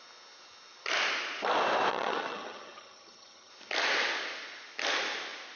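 Four sharp knocks from a drill team's precision drill, each ringing out with a long echo in the large gym. The first two come close together about half a second in, and the second of them is the loudest. The other two follow near the end.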